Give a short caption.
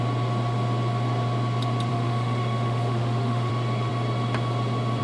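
Steady electrical hum and fan noise of a powered-up aircraft cockpit: a low hum under several thin, steady whining tones from the running avionics and their cooling fans.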